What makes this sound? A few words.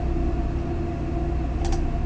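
computer mouse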